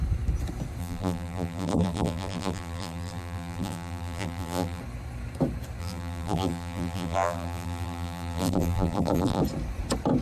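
Long-handled steel pry bar working backed-out nails out of old weathered swingset deck boards: irregular knocks and clicks of metal on wood, with a brief squeak near the middle and a quick run of sharp knocks near the end, over a steady low rumble.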